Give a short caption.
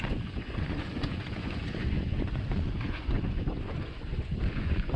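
Wind buffeting the microphone of a mountain bike ridden fast down a dirt enduro trail, with tyre noise and frequent short knocks and rattles from the bike over rough ground.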